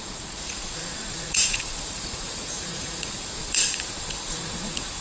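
Two sharp snapping clicks about two seconds apart, against a faint quiet background.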